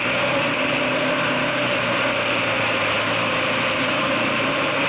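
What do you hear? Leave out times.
Motorcycle engine under way on a winding mountain road, with heavy wind rushing over the camera microphone.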